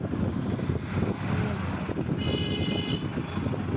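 Steady, loud vehicle rumble with a brief high-pitched tone about halfway through.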